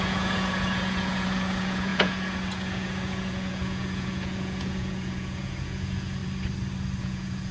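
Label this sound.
car engine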